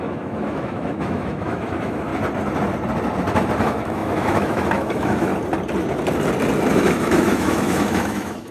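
Diesel locomotive engine working as the locomotive approaches, growing steadily louder, then dropping away suddenly about eight seconds in.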